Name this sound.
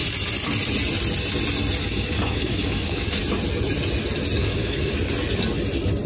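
sizzling food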